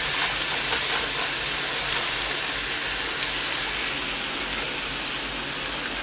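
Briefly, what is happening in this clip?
Strips of pork loin and onions sizzling in a stainless steel frying pan, a steady hiss of frying as the meat and onions brown and caramelize.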